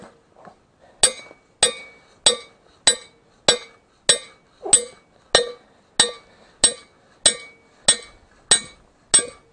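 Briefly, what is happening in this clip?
Hammer blows on a steel part of a tractor's bale-loader fork.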